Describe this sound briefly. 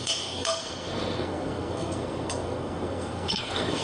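Steel wrenches clinking on square-head bolts as the bolts fastening the anvil to its stand are tightened.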